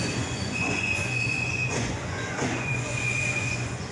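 Passenger express train's wheels squealing on the rails as the coach moves along the platform, in two long high-pitched squeals, about half a second in and again around two and a half seconds in, over the steady low rumble of the rolling train. Heard from the coach's open doorway.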